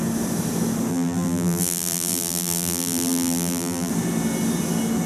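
Hankyu 8000-series electric train standing at the platform with a steady hum. About two seconds in, a loud hiss of compressed air starts and lasts some three and a half seconds, typical of the air brakes being released just before the train pulls out.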